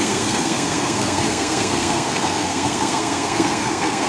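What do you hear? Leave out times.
Maize dehusking and shelling machine running steadily while threshing cobs, a continuous loud mechanical noise with no break, as shelled kernels pour from its outlet chute.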